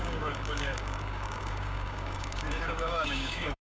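Steady low drone of a car driving, heard from inside the cabin, with people's voices over it. The sound cuts out abruptly just before the end.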